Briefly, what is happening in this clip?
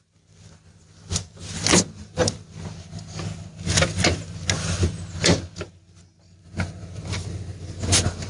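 Farm tractor engine idling as a low steady hum, under a string of sharp clicks, knocks and rattles.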